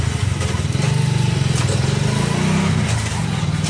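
A small engine idling steadily close by, with an even low pulsing hum. Short crinkles of a plastic bag being handled, the clearest near the end.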